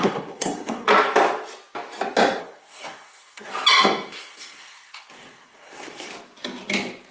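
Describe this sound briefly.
Old wooden drawer being taken apart with hand tools: a putty knife prying at the bottom panel and nails pulled out with pincers.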